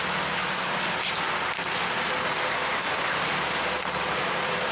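Rain falling steadily on a wet patio and lawn, with a few sharper drip taps close by.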